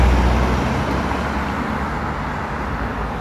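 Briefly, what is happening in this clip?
Road traffic, a steady rush of passing vehicles.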